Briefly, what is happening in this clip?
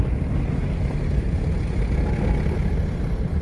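Nilgiri Mountain Railway toy train running slowly uphill, heard from its open-windowed coach: a steady low rumble of the wheels and running gear on the track.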